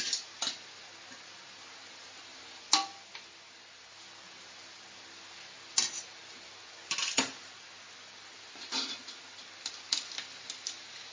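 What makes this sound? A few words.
cooking pot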